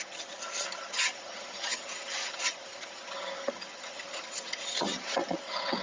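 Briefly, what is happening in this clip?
Small wooden trigger peg and cord being worked into the hole of a homemade wooden mole trap: scattered light clicks, scrapes and rubbing of wood and string.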